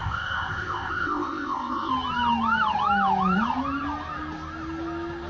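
Ambulance siren passing close by, with a fast yelp and a slower wail sounding together over a lower tone that dips and rises again. It grows louder toward a peak about three seconds in, then eases off.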